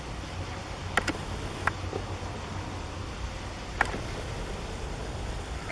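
Steady low background hum of an indoor room, with a few sharp clicks: a quick double click about a second in, another near two seconds, and one about four seconds in.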